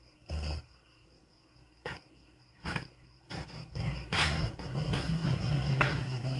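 Crickets chirping steadily, with several short knocks and rustles; from about halfway through, a louder stretch of rustling and clatter as someone works close by.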